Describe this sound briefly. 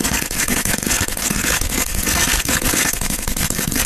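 Prototype VS-SWR pulse-jet rotary engine running: a loud, steady, fast run of sharp pops from its pulsed combustion, with no letup.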